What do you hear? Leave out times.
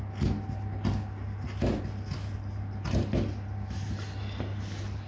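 Scissors snipping in short, irregular cuts, trimming a macramé leaf's cotton-cord fringe to shape around a paper leaf template.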